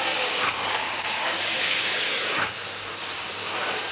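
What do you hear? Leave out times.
Numatic Hetty cylinder vacuum cleaner running on full suction: a steady low motor hum under a loud rush of air through the hose, swelling and dipping a little as the nozzle is worked over a rug picking up crumbs.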